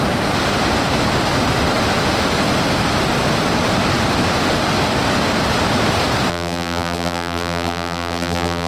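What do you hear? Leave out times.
Steady rush of a waterfall and whitewater cascading over granite slabs.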